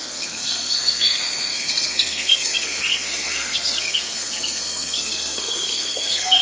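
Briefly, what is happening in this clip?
Outdoor nature ambience: many birds chirping over a steady high drone of insects.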